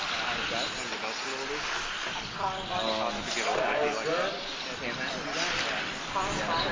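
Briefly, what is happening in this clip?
Electric 1/10-scale RC touring cars lapping the track, their motors whining up and down in pitch as they accelerate and brake.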